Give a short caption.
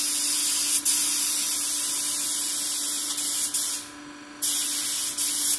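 DeVilbiss GTi Pro spray gun hissing as it sprays air and 2-pack base coat.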